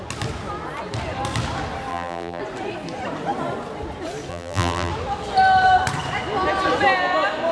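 Players and spectators talking and calling out over each other, with scattered thuds of a volleyball bounced on the court floor and a sharp hit on the ball about four and a half seconds in. Louder calls and shouts follow near the end.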